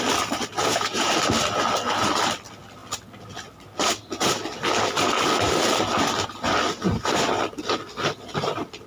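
Plastic medicine bags and packets rustling and crinkling as they are handled, in irregular bursts with a pause of about a second and a half partway through.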